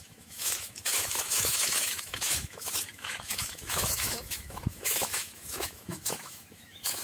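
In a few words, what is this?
footsteps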